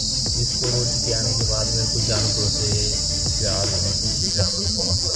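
Steady, high-pitched insect chorus, unbroken and even in level.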